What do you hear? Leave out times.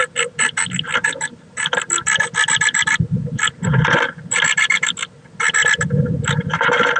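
Great tit inside a wooden nest box, scratching and shuffling in the moss nest, heard as bursts of rapid rasping with short pauses between them.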